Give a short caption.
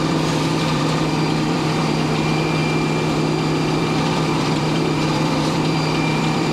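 A sawmill's engine running steadily at constant speed, with a thin steady high whine over its note.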